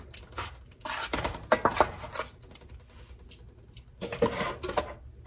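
Metal kitchen tongs clicking and scraping against a stainless steel baking pan as raw pork chops are turned over. The clatter comes in irregular clusters, with another burst about four seconds in.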